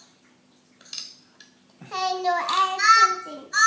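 A young child's high-pitched wordless vocalising: about halfway through, a run of loud squealing sounds with wavering pitch begins and carries on to the end.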